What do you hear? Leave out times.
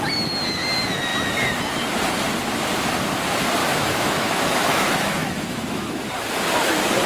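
Ocean surf breaking and washing up the shore in a steady rush, with wind buffeting the microphone.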